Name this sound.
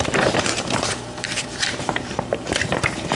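paper pages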